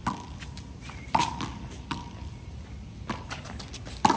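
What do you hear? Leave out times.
A handball rally: a hard rubber handball slapped by hand and bouncing off the concrete ground and wall, an irregular string of sharp smacks, many with a short ringing ping after them.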